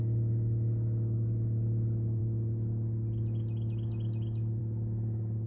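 A steady low hum with several overtones, unchanging throughout, while a bird chirps: faint high single notes about twice a second and a quick run of about five chirps midway.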